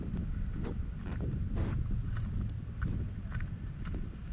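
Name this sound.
footsteps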